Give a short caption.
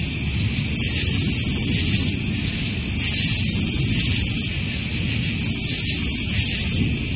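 Night insect calling in a rhythmic, high-pitched buzz.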